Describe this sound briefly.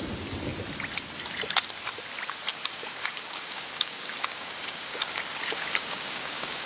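Thunderstorm.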